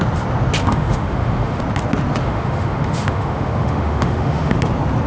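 A basketball bouncing on an outdoor hard court: a few sharp separate thuds, the two loudest about one and a half seconds in and another pair near the end, over steady outdoor background noise.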